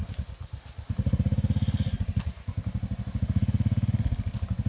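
Small motorcycle engine running at low speed, a quick even putter whose loudness swells and eases a few times with the throttle.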